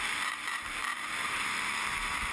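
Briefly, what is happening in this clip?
Snowmobile engine running hard, heard from on board with a steady rush of wind and track noise.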